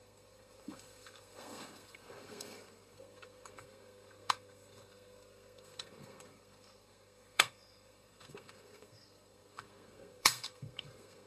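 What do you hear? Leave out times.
Plastic casing of a Quansheng UV-5R Plus handheld radio being pressed and snapped back together by hand.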